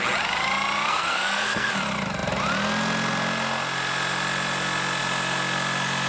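Cordless reciprocating saw (Sawzall) starting suddenly and cutting through a plastic-covered metal tube that may be magnesium. Its motor pitch rises, sags once about one and a half seconds in, then runs steady.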